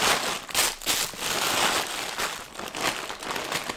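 Thin clear plastic bag crinkling and rustling as it is handled, in an uneven run of crackles.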